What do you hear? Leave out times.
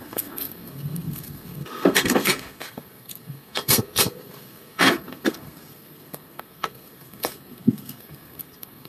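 Metal hand tools and parts clinking and clattering as they are picked up, sorted and put down.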